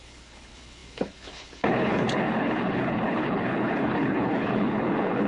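Roar of an intercontinental ballistic missile's rocket motor at lift-off from its silo. It starts abruptly about one and a half seconds in and cuts off suddenly about four seconds later.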